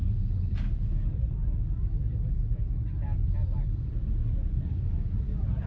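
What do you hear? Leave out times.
A steady low rumble throughout.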